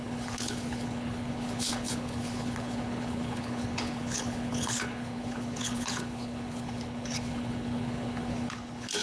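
Clutch disc being positioned by hand against a Kubota diesel's flywheel: scattered light metallic clicks and taps of the disc against the flywheel. A steady low hum runs underneath.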